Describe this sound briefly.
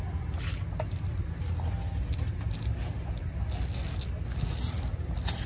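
Steady low rumble of background noise, with a few short scrapes and rustles scattered through it.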